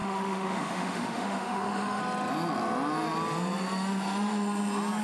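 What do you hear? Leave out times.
Several gas-powered RC racing boats' small two-stroke engines running at high revs together, a high-pitched buzz whose pitch rises and falls as the boats speed past.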